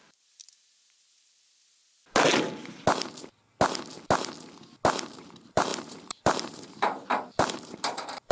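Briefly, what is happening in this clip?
Repeated .45 ACP pistol shots, each a sharp crack with a short echoing tail.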